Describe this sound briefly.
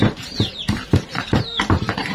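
Stone pestle knocking and grinding in a stone mortar (cobek and ulekan) as sambal with tomato and chilli is crushed.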